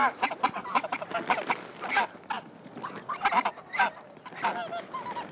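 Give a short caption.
Flock of greylag geese feeding close by, their bills pecking grain off pavement in rapid, irregular clicks, mixed with short honking calls.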